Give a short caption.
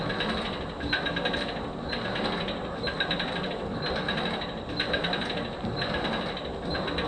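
Kayak paddle ergometer in steady use.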